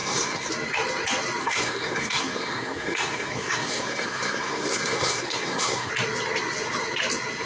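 American Staffordshire Terrier puppy biting and chewing a watermelon rind held out by hand: irregular crisp crunching clicks, about fifteen of them, the loudest near the end.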